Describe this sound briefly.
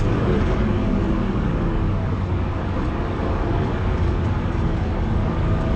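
BMW E46 M3's S54 straight-six heard from inside the cabin under hard driving.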